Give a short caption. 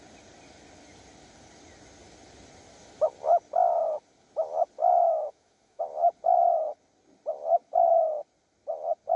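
Spotted dove cooing over and over.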